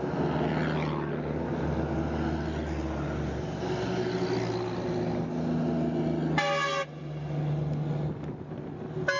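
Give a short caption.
A motor vehicle's engine running steadily.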